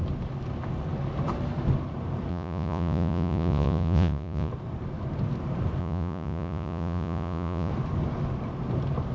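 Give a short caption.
Car driving over a rough concrete-slab road, heard from inside the cabin: a steady low rumble of tyres and engine with frequent knocks and jolts from the uneven surface.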